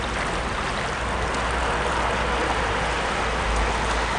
Łyna-Zamek - River Łyna near Olsztyn's castle (2)
Without footsteps sound.
21 November 2011, 16:15